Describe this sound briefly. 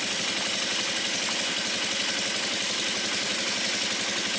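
A small boat's engine running steadily at a constant speed, with no change in pitch.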